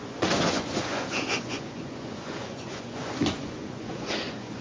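Scattered rustles and soft thumps as a cat tussles with a fabric kicker toy on a sofa cushion, with one sharper tap about three and a half seconds in.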